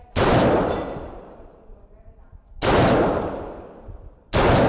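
Three single gunshots from a carbine, each followed by a long, echoing tail. The first comes shortly after the start, the second about two and a half seconds later, and the third under two seconds after that.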